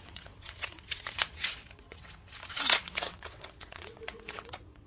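Packaging of a Disney mystery pin pack being torn open and crinkled by hand, in irregular crackling bursts, loudest about three seconds in and quieter near the end.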